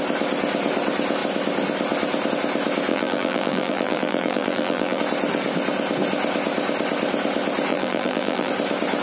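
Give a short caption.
Engine driving a sawmill's circular saw blade, running steadily with a fast, even pulse and no change in load, as the blade spins with no log being cut.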